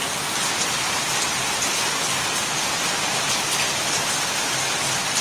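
Heavy rain pouring down steadily, a dense even hiss of falling water.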